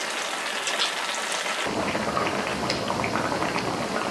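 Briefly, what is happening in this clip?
Coconut-milk broth of chicken garang asam simmering in a wok: a steady bubbling with many small pops, its tone changing abruptly a few times.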